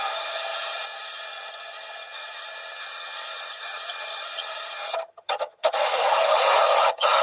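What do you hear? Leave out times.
Cordless drill boring up through the aluminum pontoon cross-member and tow tower brace.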